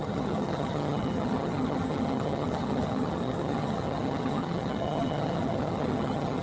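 Steady outdoor vehicle rumble, with a few faint brief tones around five seconds in.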